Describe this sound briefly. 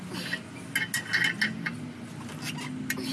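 Hand tools clinking against the steel bolts and nuts of a clamping tool bolted to a truck frame: a scatter of short metallic clinks and ticks in small groups, over a low steady hum.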